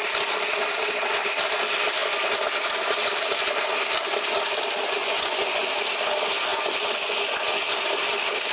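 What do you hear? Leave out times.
Electric walk-behind concrete floor grinder running steadily, its diamond heads grinding the loose, rain-damaged top layer off a concrete slab down to sound concrete. The noise is loud and unbroken.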